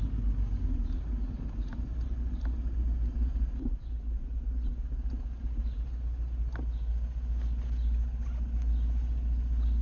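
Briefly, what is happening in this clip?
Honda SH 125i scooter's single-cylinder four-stroke engine running with a steady low rumble while riding, heard from a camera mounted on the scooter.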